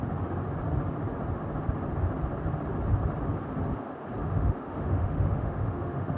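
Wind buffeting the microphone on a moving motorcycle: a low, uneven rumble that comes in gusts, with the bike's running and road noise beneath it.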